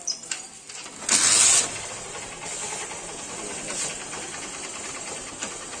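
A small engine idling steadily with a fine rapid ticking, after a brief loud rush of noise about a second in.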